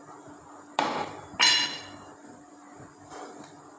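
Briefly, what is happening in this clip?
Meat cleaver chopping mutton on a thick wooden chopping block.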